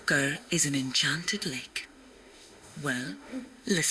Lough gur, Co. Limerick, Ireland - Lough gur Visitor centre
In the newly refurbished visitor centre, audio guides are available with facts, stories and myths about the Lough Gur area.
County Limerick, Munster, Republic of Ireland